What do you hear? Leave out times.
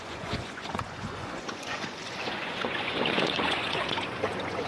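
Small waves lapping and washing over a rocky shoreline, with wind on the microphone.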